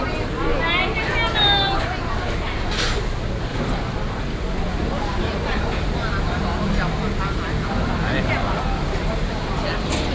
Walking in the dusk market, traffic sound, vendors peddling, Traditional Taiwanese Markets, Binaural recordings, Sony PCM D100+ Soundman OKM II